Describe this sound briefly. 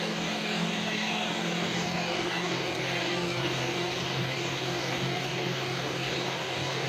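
Sawmill band saw cutting lengthwise through a mahogany log: a steady hiss of the blade in the wood over the machine's constant hum.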